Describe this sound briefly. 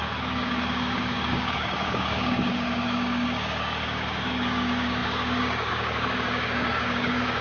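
Engine of a pump set running steadily as it pumps floodwater out.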